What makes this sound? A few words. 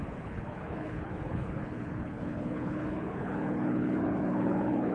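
airplane engine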